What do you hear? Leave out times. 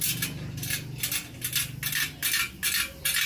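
Steel motorcycle wheel spokes clinking against each other and the rim as they are laced into the hub.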